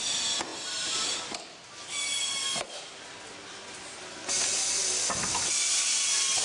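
An upholstered office chair seat and its plastic base being handled and turned over on a workbench: several sharp plastic knocks, and four stretches of hissing scrape as the seat slides against the bench. The scraping is loudest in the last couple of seconds.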